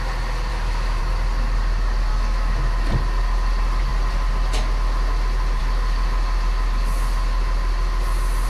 mettmann, brücker str, ein-und abfahrt regiobahn
ein- und ausfahrt der diesel-lokomotive des regionalverkehrs
- soundmap nrw
project: social ambiences/ listen to the people - in & outdoor nearfield recordings